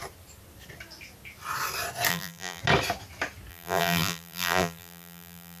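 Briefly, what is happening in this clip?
Pencil drawing short lines on plywood along a steel rule: a few brief scratching strokes, with a couple of sharp knocks from the metal square and rule being handled on the board.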